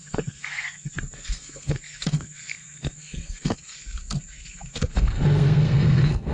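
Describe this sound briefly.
Scattered sharp clicks and knocks.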